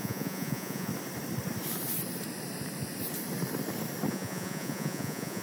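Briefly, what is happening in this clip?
Wind rushing on the microphone with a steady low hum underneath, from filming on the open river.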